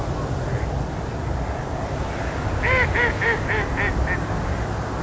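Waterfowl calling from a flock in flight: a quick series of about six nasal calls, each fainter than the last, about halfway through, over a steady low background rumble.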